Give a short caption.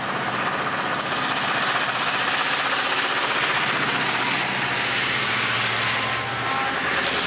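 Southern Pacific diesel freight locomotives passing close by with their engines running steadily, the rumble of the train's cars following behind them.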